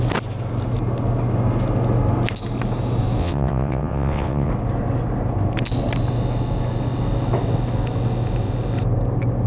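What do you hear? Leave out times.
A steady low mechanical hum over outdoor background noise.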